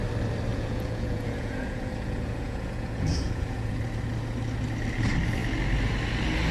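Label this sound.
fire engine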